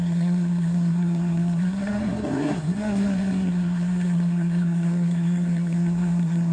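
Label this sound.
car engine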